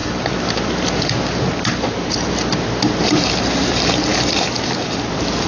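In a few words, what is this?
screwdriver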